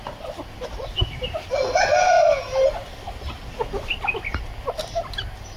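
Grey francolin (teetar) giving one loud call just under a second long, about one and a half seconds in, with faint short chips and ticks scattered around it.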